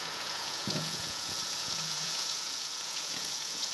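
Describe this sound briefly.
Water at a rolling boil in an aluminium pot, a steady hissing and bubbling.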